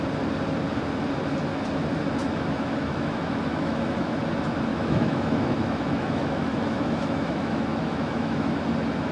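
Inside a Solaris Urbino 18 articulated city bus on the move: steady engine drone with road and tyre noise, and a brief louder bump about halfway through.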